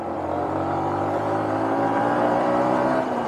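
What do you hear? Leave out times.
Motorcycle engine accelerating.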